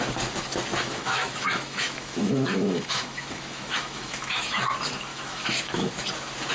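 Miniature dachshunds and cocker spaniels play-fighting on a bed: short dog vocal sounds, the longest lasting about half a second around two seconds in, among light scuffling on the bedding.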